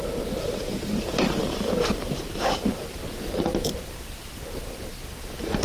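A few faint, scattered clicks and knocks from fishing tackle being handled, over a quiet steady background.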